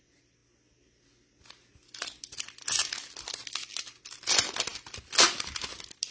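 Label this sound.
card pack wrapper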